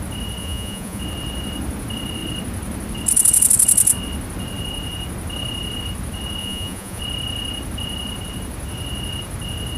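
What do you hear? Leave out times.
Night insect chorus.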